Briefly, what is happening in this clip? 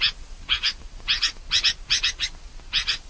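Recorded sooty-headed bulbul (kutilang) calls used as a bird-luring track.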